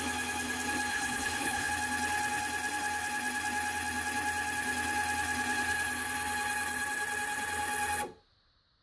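Electric nose gear actuator for a Long-EZ, its battery-powered motor driving the screw with a steady whine. It cuts off suddenly about eight seconds in, where the limit microswitch stops the down travel, followed by near silence with one faint click.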